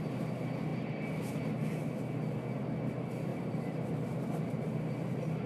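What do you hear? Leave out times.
Running noise inside a Shinkansen Nozomi bullet train at speed: a steady, unbroken rumble with a faint high steady tone above it.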